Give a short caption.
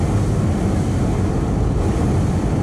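Hot-air balloon's propane burner firing in one steady, loud blast, heating the envelope to make the balloon climb.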